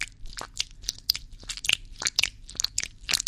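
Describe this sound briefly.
Hands rubbing over the ears of a binaural ASMR microphone, heard right at the ear as dense, irregular crackling and scratching.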